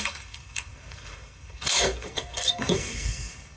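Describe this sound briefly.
Hard metal clinks and knocks from engine parts and tools being handled.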